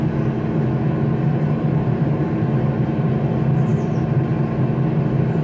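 Aicook countertop air fryer oven running on its rotisserie setting: a steady, even hum from its fan and spit motor.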